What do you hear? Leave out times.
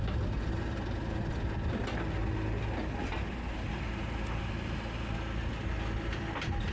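Mahindra tractor's diesel engine running as it tows a trolley, with scattered sharp knocks over the steady low hum.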